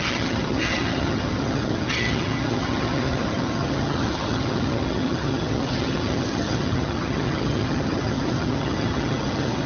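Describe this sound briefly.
Steady machine hum from a running industrial machine.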